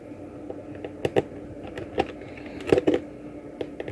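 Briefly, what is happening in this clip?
Small screwdriver working the screws on the back of a HoldPeak HP-90 multimeter's plastic case: irregular light clicks and taps of the driver tip and tool against the plastic.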